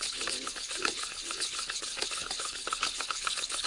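Plastic spoon stirring a thick gelatin, water and glycerin mixture in a plastic cream-cheese tub: quick, light, irregular scrapes and clicks of spoon against tub.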